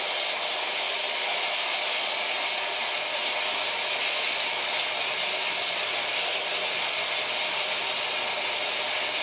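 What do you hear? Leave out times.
Test-stand electric motor spinning its bearing surface while it is polished by hand, a steady hissing scrape over the motor's steady tone.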